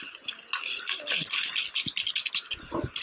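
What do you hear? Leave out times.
A metal utensil scraping and stirring ground lamb in a small pan over a crackling wood fire. A few faint clicks come first.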